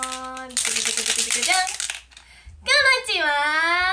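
A young woman's voice sings the held last note of a 'pin-pon-pan-pōn' announcement chime. It runs into a fast, even rattling trill for about a second and a half, then a long drawn-out vocal slide that dips and rises again.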